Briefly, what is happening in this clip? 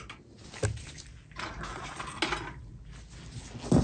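Phillips screwdriver backing out motherboard screws in a desktop PC's metal chassis: a run of small, irregular sharp clicks and metallic ticks.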